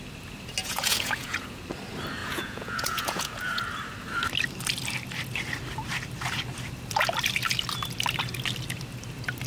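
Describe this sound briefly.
Water splashing and dripping in a steel bowl as whole bitter gourds are rubbed clean by hand and lifted out, in irregular bursts with an occasional clink against the bowl.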